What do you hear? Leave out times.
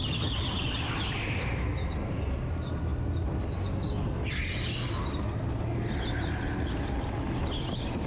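Electric go-kart at speed, its motor whine rising and falling with the throttle over a steady low rumble. Tyres squeal in bursts through the corners, four or so times.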